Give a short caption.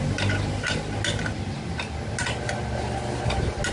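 Scattered sharp metallic clicks and taps as a motorcycle horn and its mounting bracket are handled and fitted against the steel front frame of a Yamaha NMAX scooter.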